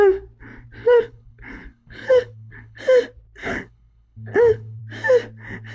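A woman's short, pained gasping cries, about ten in quick succession, several of them bending down in pitch.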